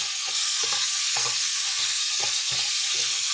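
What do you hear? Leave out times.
Cucumber and baby corn sizzling steadily in a hot nonstick frying pan with a splash of water and sauce just added.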